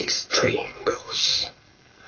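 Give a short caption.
A man whispering quietly in short phrases, counting off numbers of goals one after another.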